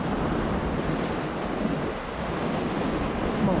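Ocean surf breaking and washing against a rocky lava shoreline: a steady rushing wash, with wind on the microphone.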